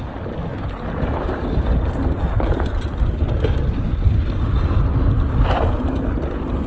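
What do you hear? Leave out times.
Mountain bike riding over a dirt trail: tyres rolling on dirt and gravel with wind noise on the microphone, and the bike rattling over bumps.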